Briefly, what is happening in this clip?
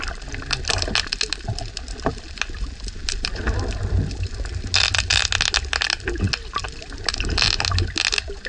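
Muffled underwater sound from a camera held under the sea: water moving and gurgling.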